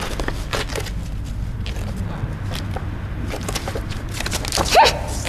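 A sheet of paper being torn and crumpled by hand: a sharp rip at the start, then soft crackling, with a short, louder sound near the end.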